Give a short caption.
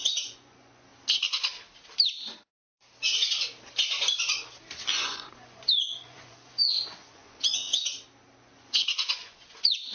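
Arctic ground squirrel calling.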